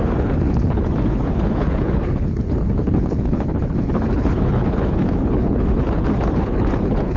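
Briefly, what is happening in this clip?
Freefall airstream blasting over a skydiver's camera microphone: loud, steady wind noise with no break.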